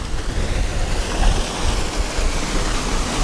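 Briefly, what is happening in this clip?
Strong wind buffeting the microphone over a steady rushing noise.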